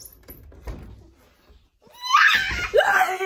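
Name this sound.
scream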